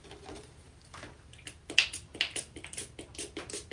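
Small pump spray bottle misting water onto a watercolor palette to rewet the dried paints: a quick run of short spritzes, about four or five a second, starting about one and a half seconds in. Before that, faint handling of paper.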